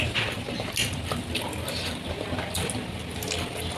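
Wet chewing of sauce-coated chicken, with mouth clicks and smacks; two sharp smacks, a moment in and about a second in, are the loudest sounds, with softer ticks after.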